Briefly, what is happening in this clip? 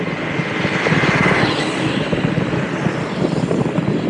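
Steady rumble of a moving vehicle's engine and road noise, with wind buffeting the microphone.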